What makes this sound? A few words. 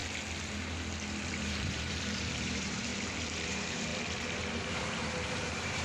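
ambient noise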